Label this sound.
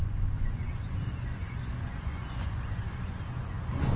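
train horn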